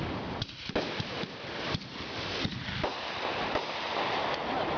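Fireworks going off: a continuous hissing crackle of burning stars and comets, cut by sharp bangs at irregular intervals of about half a second to a second.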